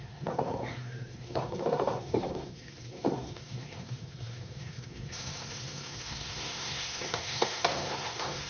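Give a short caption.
Butter melting and sizzling in a frying pan while a metal spoon scrapes and spreads it around the pan.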